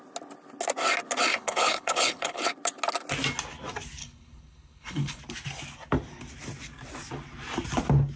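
Utility knife cutting book board along a steel ruler: a quick run of rasping strokes lasting about two and a half seconds, trimming off the excess board. Then quieter handling of the board and rulers, with a couple of sharp knocks as things are set down, the loudest near the end.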